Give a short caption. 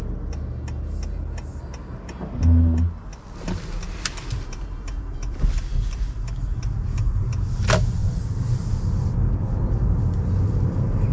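Honda Accord cabin road noise while driving: a steady low rumble of tyres and road, with a few sharp knocks and clicks from bumps along the way.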